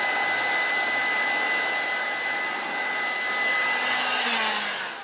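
Handheld heat gun blowing hot air with a steady whine. It is switched off about four and a half seconds in, and its fan winds down with a falling pitch.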